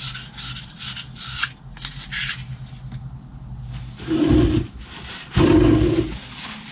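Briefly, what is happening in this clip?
Very fine wet-and-dry abrasive paper, wetted with paraffin, rubbed back and forth over a motorcycle's rear suspension pins, making a continuous scratchy rasp in quick strokes. It pauses briefly.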